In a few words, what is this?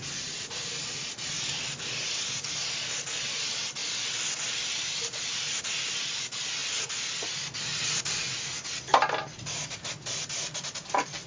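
spray adhesive can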